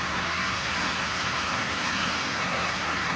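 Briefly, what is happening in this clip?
Steady low hum of a fire engine running, with an even hiss over it.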